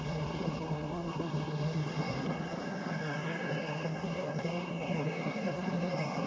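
Electric ducted-fan motors of a radio-controlled A-10 model flying overhead, giving a steady whine of several high tones that creep slightly up in pitch.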